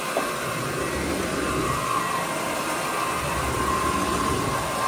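Counter-rotating brush (CRB) carpet machine running, agitating pet enzyme treatment into carpet: a steady motor hum with a constant high whine.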